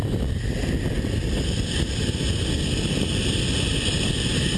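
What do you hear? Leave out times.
Zip line trolley running fast along a steel cable, a steady whirring hum from its pulleys, under heavy wind buffeting on the microphone.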